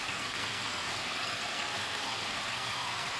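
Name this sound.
model train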